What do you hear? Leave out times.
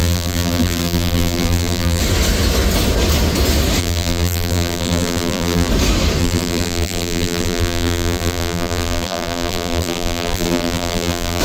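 Freight train cars rolling past: a steady loud rumble with the wheels clacking over the rail joints.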